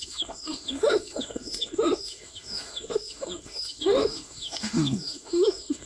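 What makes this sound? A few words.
chicken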